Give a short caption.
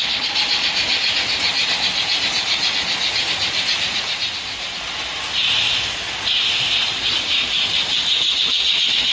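Märklin H0 model trains running on the layout tracks.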